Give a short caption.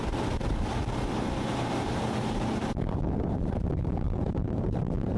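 Triple Mercury 600 V12 outboards running at speed, with wind rushing over the microphone and water noise from the hull and wake. There is a steady engine drone under the wind.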